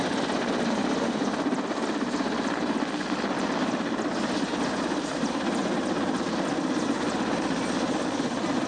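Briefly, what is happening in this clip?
A Mil Mi-8/Mi-17-type military transport helicopter flying low overhead, its main rotor and turbine engines making a steady, loud noise.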